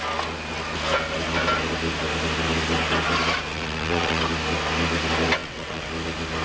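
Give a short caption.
Inside a steam locomotive's cab: steady steam hiss and running noise, with irregular sharp scrapes and clanks as coal is shovelled into the firebox.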